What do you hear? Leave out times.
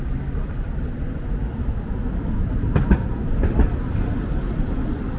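Steady low rumble of street noise.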